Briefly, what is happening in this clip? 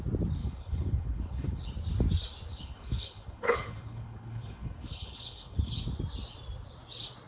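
A dog barking.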